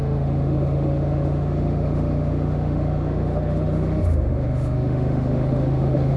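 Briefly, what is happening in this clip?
Honda Transalp XL750's 755 cc parallel-twin engine running at a steady cruise on a gravel road.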